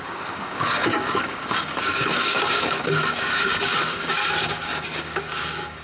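Irregular footsteps on snow-covered lake ice, mixed with the rustle of a nylon jacket rubbing against the handheld camera.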